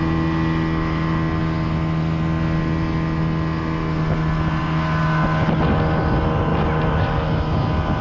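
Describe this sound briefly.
Inflatable boat's outboard motor running steadily at speed, with wind buffeting the microphone.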